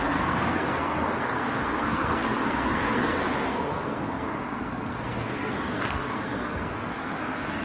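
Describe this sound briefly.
Street traffic: a vehicle engine humming low and steady.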